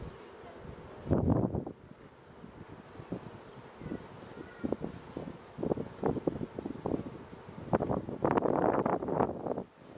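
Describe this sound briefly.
Honeybees buzzing steadily around an opened hive.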